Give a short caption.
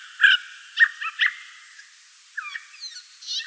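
Eurasian jays calling.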